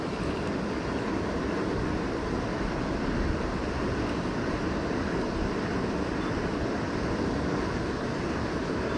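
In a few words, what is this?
ambient noise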